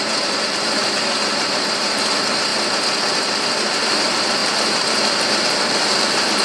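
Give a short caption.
Boxford lathe running with a boring bar cutting inside a bore in chuck-held work: a steady machine drone with a high whine that comes and goes as cuts start and end.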